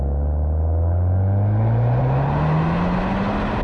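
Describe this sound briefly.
Volkswagen Golf 8 R's turbocharged 2.0-litre four-cylinder through an Akrapovič exhaust in Race mode: a hard pull ends in a quick upshift.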